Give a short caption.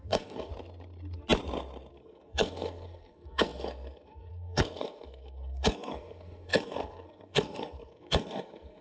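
Glock 9mm pistol firing.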